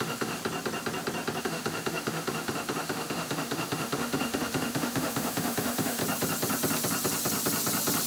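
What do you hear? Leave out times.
Flywheel-driven mechanical punch press running continuously, its strokes making a rapid, evenly spaced clacking over a steady motor hum.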